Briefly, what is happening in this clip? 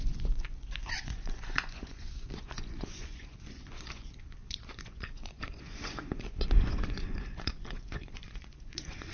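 Close-miked biting and chewing of a carne asada burrito in a flour tortilla.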